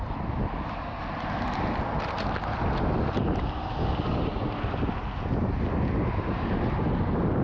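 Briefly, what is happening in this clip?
Road traffic.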